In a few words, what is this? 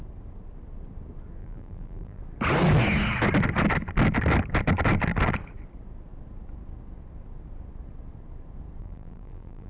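drone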